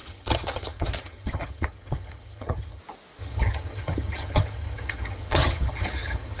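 Scattered light knocks and steps as chunks of wood are handled and laid into a log-walled raised garden bed, with one heavy thump about five seconds in as a piece is dropped in.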